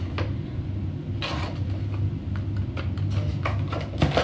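Cardboard product box being handled and slid open by hand: scattered light scrapes and taps, over a low steady hum.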